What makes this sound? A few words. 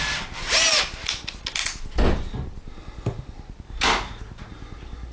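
cordless drill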